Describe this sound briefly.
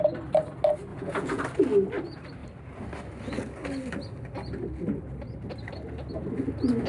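Domestic pigeons cooing softly, a few low curved calls.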